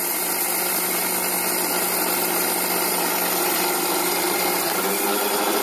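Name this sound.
mixer grinder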